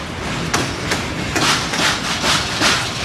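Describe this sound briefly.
Freight train of open hopper cars rolling past, steel wheels clacking over rail joints in repeated clusters of sharp clicks over a steady rumble.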